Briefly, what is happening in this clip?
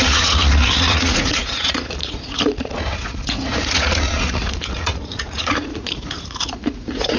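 Crushed ice close to the microphone.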